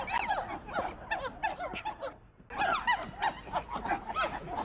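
Monkeys giving rapid high-pitched squeaky chirps, many overlapping calls a second, with a brief pause about halfway through.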